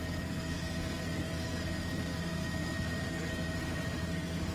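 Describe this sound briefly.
Steady aircraft drone: a constant low hum with a fixed faint whine above it and even hiss, neither rising nor falling.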